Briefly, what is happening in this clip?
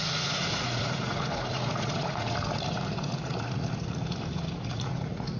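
Rice frying in oil and seasoning in a stainless steel pot, stirred and scraped with a wooden spoon over a light sizzle.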